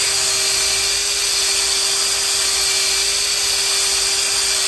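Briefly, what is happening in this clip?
Drill spinning a ball hone, lubricated with ATF, in a lifter bore of a 6.0 Powerstroke cast-iron engine block, lightly deburring it and cleaning off surface rust.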